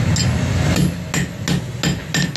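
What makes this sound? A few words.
hammer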